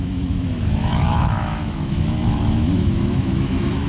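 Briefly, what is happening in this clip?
Off-road vehicle engines, from side-by-sides and dirt bikes, running in a steady drone under a heavy low rumble.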